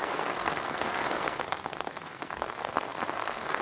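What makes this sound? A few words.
rain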